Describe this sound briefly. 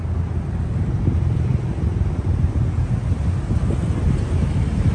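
Steady street traffic noise, a low rumble with no distinct events.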